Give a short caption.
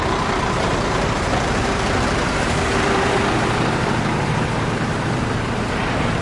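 Heavy lorry's diesel engine running with a steady rumble and road noise.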